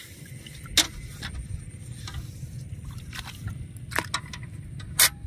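Shallow water splashing and dripping as a fine fishing net is pulled up and handled in it, with a few short sharp splashes, the loudest about half a second in and again near the end, over a steady low rumble.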